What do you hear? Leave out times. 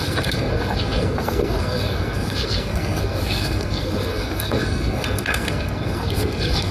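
Scattered faint clicks and taps, with birds calling in the background.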